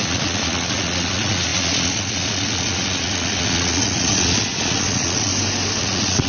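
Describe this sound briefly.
Wheat cleaning machine running steadily on its electric motor while cleaning grain: a steady hum with a constant hiss over it.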